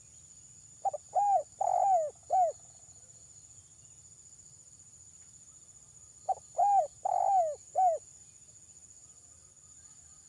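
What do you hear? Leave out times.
Spotted dove cooing softly.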